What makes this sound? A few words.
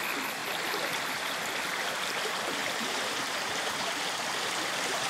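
rushing noise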